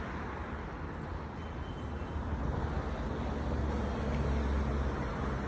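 Road traffic noise: a steady rumble of passing cars, getting louder about four seconds in.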